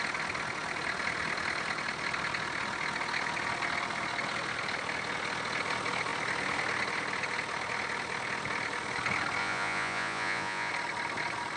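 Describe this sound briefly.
Detroit Diesel 6.2-litre V8 diesel idling steadily, heard close up in the engine bay.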